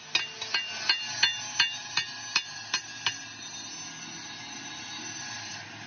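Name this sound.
hammer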